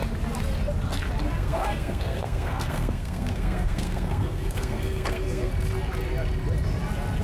Riccarton Market, Christchurch, New Zealand - Sounds of the market
Zoom H4n, internal mics. Sound next to book stalls.